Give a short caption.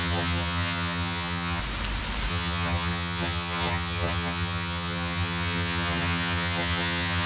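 Steady patter of rain, with scattered sharper drop ticks and a low rumble underneath.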